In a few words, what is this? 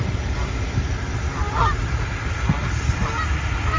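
goose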